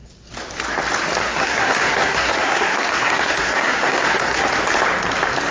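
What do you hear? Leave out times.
Audience applauding.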